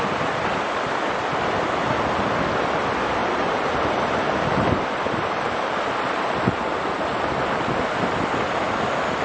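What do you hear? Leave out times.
Mountain stream rushing steadily over rocks, an even hiss.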